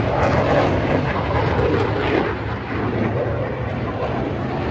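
Steady, loud jet-engine noise of fighter jets flying overhead.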